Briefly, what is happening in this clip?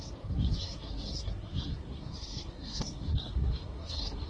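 Small birds chirping and twittering in quick, repeated phrases, with irregular low rumbling on the microphone underneath.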